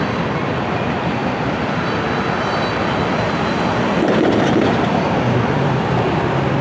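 Freight train tank cars rolling across a steel girder bridge: a steady rumble of wheels on rail, broken about four seconds in by a quick run of three or four loud clanks.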